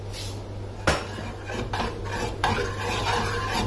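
Metal spoon stirring a thin watery mixture in a stainless steel pot, scraping and clinking against the pot's sides and bottom. It starts with a knock about a second in and continues steadily.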